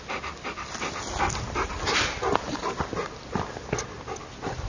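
A large dog panting steadily, with a few faint clicks.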